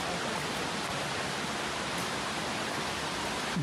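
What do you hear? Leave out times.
Steady rushing hiss of a waterfall and creek water pouring over rock.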